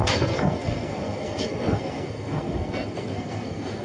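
Train running across a steel truss bridge, heard from on board: a steady rumble with a few uneven clacks each second as the wheels pass over the rail joints.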